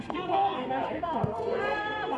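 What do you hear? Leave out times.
Several people's voices shouting and chattering at the same time, players and sideline onlookers at a soccer match.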